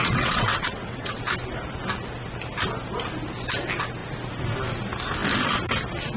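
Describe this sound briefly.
Handling noise from a plastic toy RC car: scattered light clicks and short rustling scrapes.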